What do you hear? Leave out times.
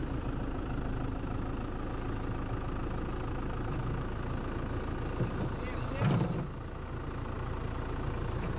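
Tractor diesel engine running steadily as the New Holland's front-loader bucket is used to press wooden fence stakes into the ground.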